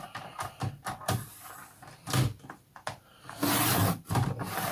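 A sheet of card and a clear plastic ruler being handled on a cutting mat: scattered light taps and clicks, a sharp knock about two seconds in, and a rustle of card sliding across the mat near four seconds in.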